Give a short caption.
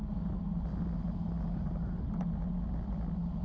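Steady rush of wind on a bicycle-mounted action camera's microphone, with road-bike tyres humming on asphalt at speed.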